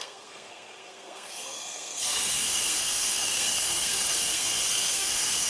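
Bosch GKS18V-25GCN 7-1/4 in brushless cordless circular saw cutting through two stacked sheets of OSB subfloor. Its motor winds down in falling pitch at the start, spins up again about one and a half seconds in, then runs steadily under load through the cut.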